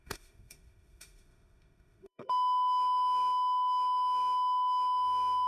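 A few sharp knocks in the first second. Then, about two and a half seconds in, a loud, steady censor bleep tone cuts in and holds, with speech faintly audible beneath it.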